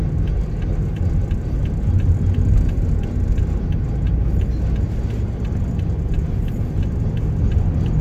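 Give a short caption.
Steady low rumble of a car driving in traffic, engine and road noise heard from inside the cabin.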